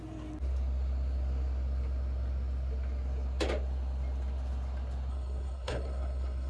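A steady low rumble, with light sharp knocks of ceramic vases being picked up and set against each other and the metal shelf: one about three and a half seconds in, another two seconds later, and a third near the end.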